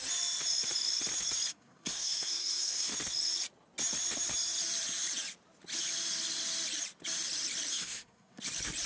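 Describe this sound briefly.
Cordless drill spinning a bit in the mounting-hole boss of a prewar Marchal headlight shell, cutting metal with a high-pitched whine.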